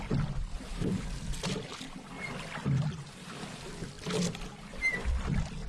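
Paddle strokes dipping into and pulling through lake water, splashing irregularly about once a second over steady water noise.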